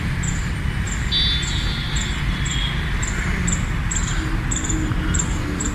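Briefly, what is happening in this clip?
Insect chirping.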